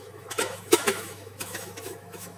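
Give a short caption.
Scattered light clicks, knocks and scrapes of a plastic blender jar and a metal spoon being handled: the jar set onto the blender base and the spoon working through ground peanuts in a ceramic bowl.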